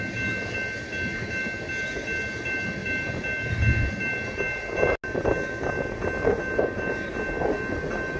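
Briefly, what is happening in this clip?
Railroad tank cars of a long freight train rolling past: steady rumble and wheel clatter on the rails.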